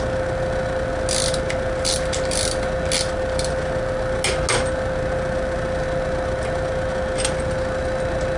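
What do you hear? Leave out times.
Light clicks from hand tools and parts as hex-head sheet-metal screws are worked into the small box that mounts the laser edge finder.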